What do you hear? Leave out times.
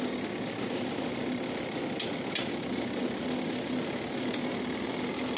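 Volta washing machine on a test run with its new motor.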